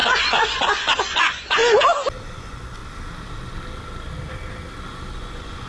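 Rapid, high-pitched bouncing laughter, about four peaks a second, that cuts off abruptly about two seconds in. It gives way to the quieter, steady low noise of a motorcycle riding on the road.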